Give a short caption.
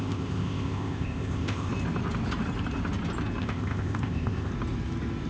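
Case CX80 excavator's diesel engine running steadily under digging load, heard from inside the cab, with a high hydraulic whine that comes and goes as the boom and bucket move.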